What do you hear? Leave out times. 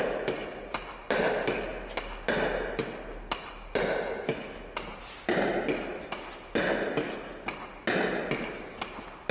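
Six Zero pickleball paddle hitting a plastic pickleball in a steady wall-drill rally.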